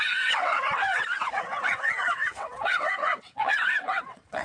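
A pack of small dogs barking and yapping at a person, loud, rapid and overlapping almost without a break: aggressive harassing barking.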